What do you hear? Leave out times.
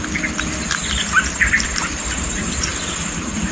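Outdoor rural ambience: a steady high-pitched insect drone, with short bird chirps scattered through and a low rumble underneath.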